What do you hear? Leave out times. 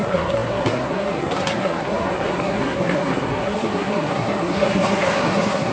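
Forklift engine running steadily while the forklift lifts and carries a heavy backhoe axle on its forks.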